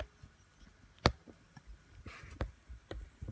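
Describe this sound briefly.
Doll dual-boiler toy steam engine starting up: a few clicks and knocks.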